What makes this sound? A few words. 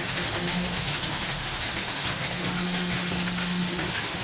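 engine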